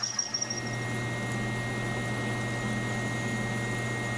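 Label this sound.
milling machine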